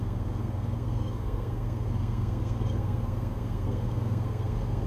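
Steady low electrical hum with faint hiss: the recording's background noise, with no other distinct sound.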